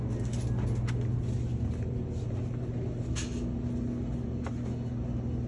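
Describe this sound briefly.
A steady low hum and rumble with a few short, irregular clicks and rustles: footsteps and phone handling while walking into a convenience store.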